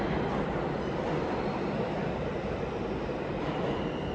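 New York City subway train pulling into an underground station, its wheels rumbling loudly and steadily on the rails, echoing off the platform, with a faint high squeal near the end.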